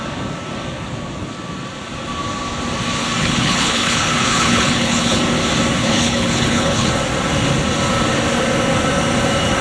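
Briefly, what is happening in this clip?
Airbus A321neo's Pratt & Whitney geared turbofan engines at taxi power.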